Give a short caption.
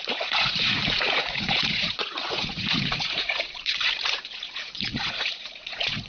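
Footsteps squelching and splashing irregularly through wet mangrove mud and shallow water.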